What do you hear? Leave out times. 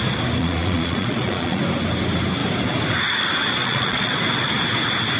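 Industrial machinery in a beverage bottling plant: a steady hiss with a high, even whine.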